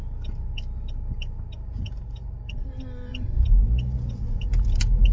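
Car interior: a rapid, even ticking from the dashboard, about three short high pips a second, over the car's engine. The engine gets louder about three and a half seconds in as the car pulls away, and a few sharp clicks come near the end.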